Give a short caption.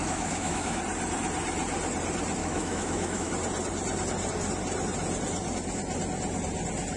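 J.S multicrop thresher running steadily while threshing urad plants: a continuous loud drone with a steady whine, over a low engine hum.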